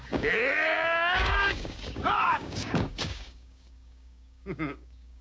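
A man gives a long wailing cry that wavers up and down in pitch, then a shorter cry, with dull thuds about one and two and a half seconds in. After that a low steady hum remains.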